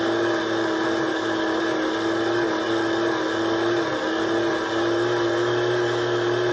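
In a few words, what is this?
hand-crank generator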